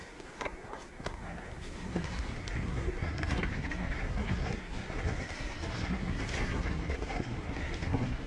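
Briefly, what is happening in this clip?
Wind buffeting the microphone of a camera on a mountain biker riding a dirt trail.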